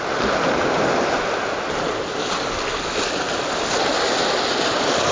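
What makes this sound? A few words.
surf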